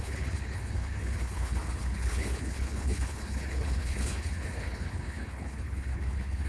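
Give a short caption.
Freight cars rolling past on the rails, with a steady rumble and scattered clicks and clacks of the wheels over the rail joints.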